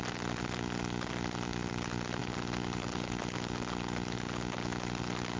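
An engine running steadily with an even hum, under rain pattering on the water.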